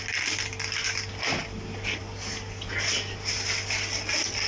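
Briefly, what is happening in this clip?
Dry crinkly rustling and scraping from a foil cocoa packet and a spoon being handled over a bowl of fine biscuit crumbs.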